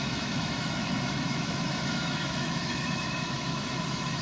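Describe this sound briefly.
New Holland combine harvester running under load while cutting grain.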